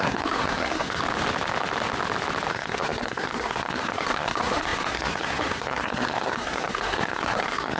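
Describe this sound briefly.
Steady heavy rain, a dense, even patter of drops on a surface.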